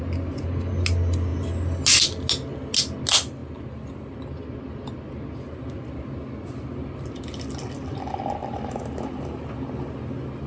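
Beer being opened and poured into a glass: four sharp cracks and clicks in quick succession, then a fainter pour about seven and a half seconds in.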